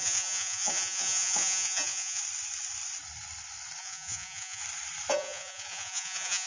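Grated gooseberry masala with dried red chillies sizzling in a stainless steel kadai while a steel spatula stirs it, with a few sharp knocks of the spatula on the pan, the loudest about four and a half seconds in. The sizzle drops noticeably about two and a half seconds in.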